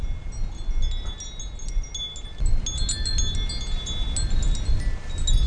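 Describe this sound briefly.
Metal wind chimes ringing in the wind, with wind rumbling on the microphone.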